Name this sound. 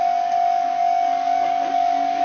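railway crossing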